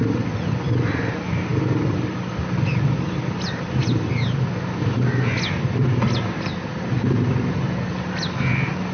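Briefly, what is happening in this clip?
Lions making low, irregular growls and grunts.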